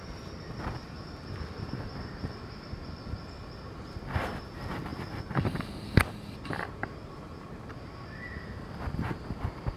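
Steady high-pitched insect trill, with scattered rustles and crackles in dry leaf litter, the loudest a sharp snap about six seconds in.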